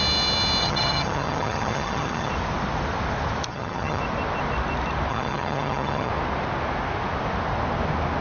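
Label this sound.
road traffic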